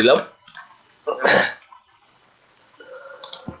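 A few faint computer mouse clicks during screen work, between brief bits of speech, with a short breathy sound about one and a half seconds in.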